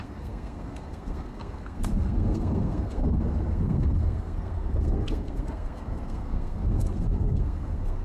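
Wood fire burning in a fireplace: scattered sharp pops and crackles from the logs over a low rumble of the flames, which swells about two seconds in and rises and falls several times.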